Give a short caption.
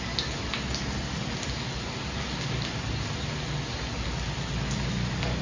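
Glutinous rice cooking in a large aluminium wok: a steady sizzling hiss with scattered small crackles and clicks.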